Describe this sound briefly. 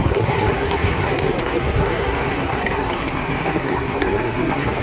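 Steady trickle and splash of running water in a garden goldfish pond.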